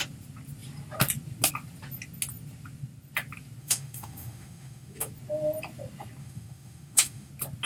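Scattered soft clicks and taps of hands striking each other and the clothing during American Sign Language signing, over a faint steady low hum, with a short tone a little past halfway.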